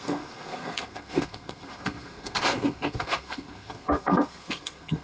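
Rubber inner tube being stretched and worked onto a plywood drum by hand: soft rubbing and handling sounds with small clicks, and two sharper clicks a little after four seconds.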